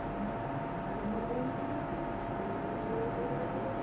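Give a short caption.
London Underground train running, heard from inside the carriage: a steady rumble and hiss with a whine that rises steadily in pitch as the train gathers speed.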